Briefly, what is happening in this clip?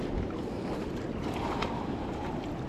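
Steady wind on the microphone over river water lapping against a rocky bank.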